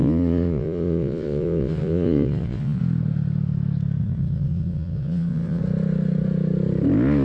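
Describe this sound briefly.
Mini bike's small single-cylinder engine running under way, its note steady for long stretches.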